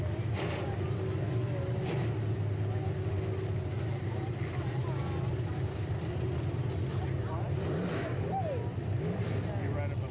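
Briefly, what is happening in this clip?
Stock car engines running at low speed, a steady drone, with people's voices faintly over it.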